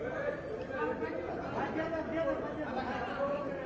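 Chatter of a crowd: several people talking at once, their voices overlapping so that no single speaker stands out.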